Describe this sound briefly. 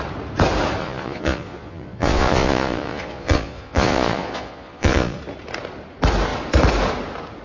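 A Cock Brand 15-star repeater skyshot firing.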